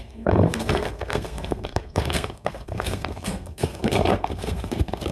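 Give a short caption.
The thick plastic bag of an MRE field ration being torn open and crinkled by hand.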